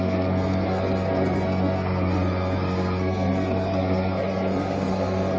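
A small sailboat's motor running steadily, pushing the boat along under power with the sails down: a constant low drone with a steady hum.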